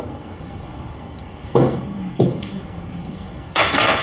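Glass vases and glassware knocking and clinking on a tabletop as they are handled. There are two sharp knocks a little over half a second apart, then a brief, louder burst of clatter near the end.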